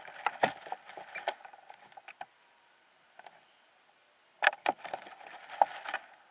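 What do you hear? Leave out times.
Irregular clicks, knocks and rustling from things moving on a plastic kayak, heard thin and boxy through a hull-mounted camera.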